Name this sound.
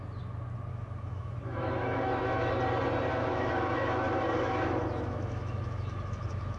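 train horn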